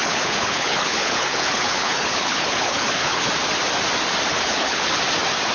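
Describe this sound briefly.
Muddy floodwater rushing through a village street in a loud, steady torrent.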